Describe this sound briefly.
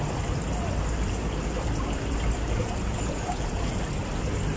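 Steady outdoor background hiss, even and without clear events.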